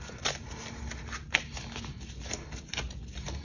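Paper banknotes being handled and squared up by hand: soft rustling with a few sharp flicks of the bills.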